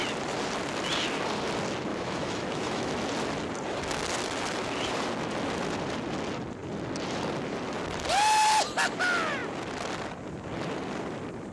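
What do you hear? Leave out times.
Wind rushing over the microphone during a fast powder-ski descent, a steady loud rush.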